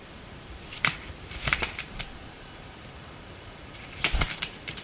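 Female common blackbird pecking at a strawberry held in the fingers: sharp beak clicks and taps, a single one about a second in, a short cluster a moment later, and a quicker run of pecks just after four seconds.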